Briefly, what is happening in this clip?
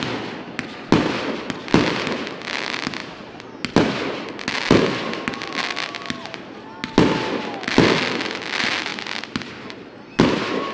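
Fireworks display.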